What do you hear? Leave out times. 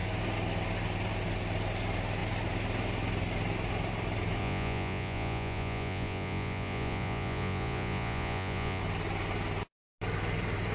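A motorboat's engine running steadily at an even speed, with a constant low hum.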